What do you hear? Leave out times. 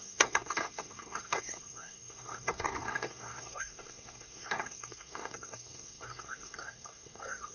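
A steady high chorus of night insects.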